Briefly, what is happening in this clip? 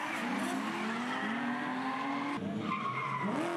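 Several drift cars on track, their engines revving up and down over and over, with the pitches overlapping, while their tyres squeal and skid.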